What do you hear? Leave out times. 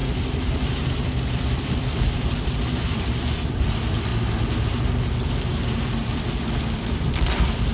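Car driving on a rain-soaked road, heard from inside the cabin: a steady low engine and road hum under the hiss of tyres on wet pavement and rain on the windshield.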